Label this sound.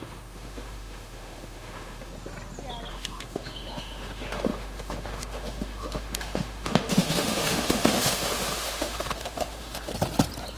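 horse hooves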